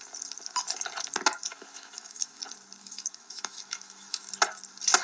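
Radio receiver being tuned: irregular crackling static and clicks, with a faint steady low hum coming in about halfway through.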